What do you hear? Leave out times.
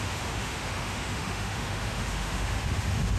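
Steady rushing noise of falling water, with a low rumble underneath.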